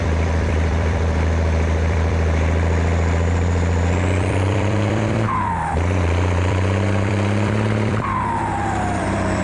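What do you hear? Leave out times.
Zetor 16145 Turbo Intercooler tractor's turbocharged six-cylinder diesel engine running under way.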